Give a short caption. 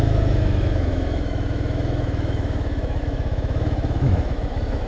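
Honda CBR300R's single-cylinder engine running as the bike is ridden.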